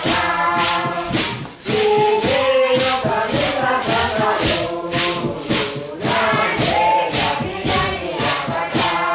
Mapia- Amazonas, Brazilië - santo daime - church
Santo Daime church is founded in the 1930's by Raimundo Irineu Serra aka mestre Irineu. He was a rubber tapper and at one time visited by the holy virgin Mary who instructed him to start this new religion which includes drinking of ayahuasca ('daime') and sing. During festival they are also dancing, from sunset to dawn.
Região Norte, Brasil, 6 July 1996